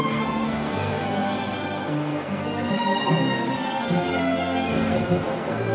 Passage, Den Haag
small orchestra performing